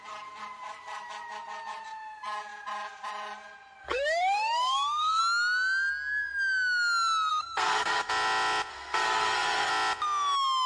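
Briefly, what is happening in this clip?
A sequence of emergency vehicle sirens. It opens with a slowly falling siren tone over rapid ticking.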